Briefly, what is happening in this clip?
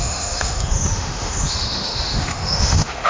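Songbirds singing rapid high trills over a low rumble of footsteps through grass and camera handling.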